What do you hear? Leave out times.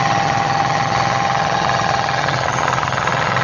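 Kisan Kraft KK-IC-406D power weeder's single-cylinder diesel engine running steadily under load while its rotary tines churn loose soil.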